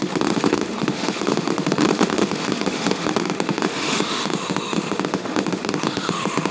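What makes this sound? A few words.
fireworks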